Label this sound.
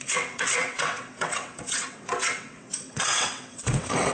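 tiles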